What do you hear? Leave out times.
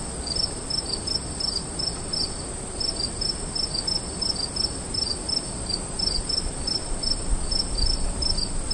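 Crickets chirping in chorus: a steady high trill with a row of rapid, pulsing chirps beneath it and a faint low rumble.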